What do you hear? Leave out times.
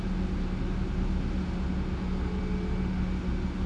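Heavy diesel engines running steadily as a loaded Western Star dump truck with a half-round trailer pulls slowly away from a John Deere 350D LC excavator.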